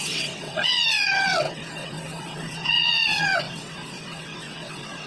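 Tabby cat meowing twice, asking for help. Each meow lasts well under a second and drops in pitch at the end.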